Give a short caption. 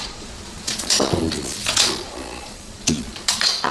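Scattered small clicks and knocks of a bottle and small items being handled and set down on a bench, some with a low thud.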